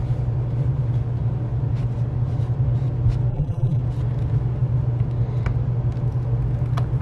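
A wipe rubbing ink off a clear acrylic stamp: faint scrubbing under a steady low hum, with a light click or two in the second half.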